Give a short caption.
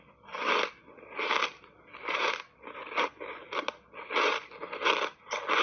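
Ice coated in matcha green tea powder being bitten and chewed.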